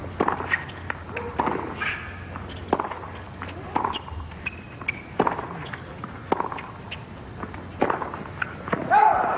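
A tennis rally on a hard court: sharp racket strikes on the ball, about one a second, with softer bounces between. Near the end there is a short cry, and the crowd starts to applaud as the point ends.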